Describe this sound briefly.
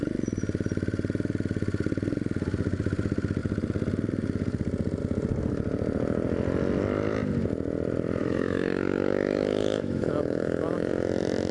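Yamaha XT 250's single-cylinder four-stroke engine running under way on a freshly rebuilt bike.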